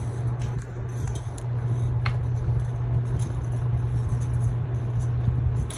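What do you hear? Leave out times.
Kittens' claws scrabbling and clicking on a Vornado pedestal fan's plastic pole and base, the stand rattling in short irregular bursts, over a steady low hum.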